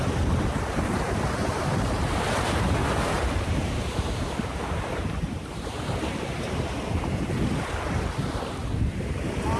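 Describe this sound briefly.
Small waves breaking and washing up a sandy beach.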